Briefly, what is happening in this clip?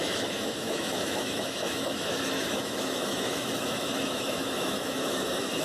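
An Amtrak passenger train's stainless-steel cars passing at speed.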